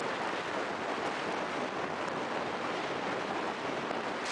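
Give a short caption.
Steady rushing wind and road noise from a moving Scania G420 truck.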